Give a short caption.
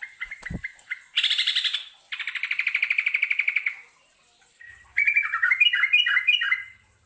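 Yellow-vented bulbul (trucukan) calling: a run of short chirps.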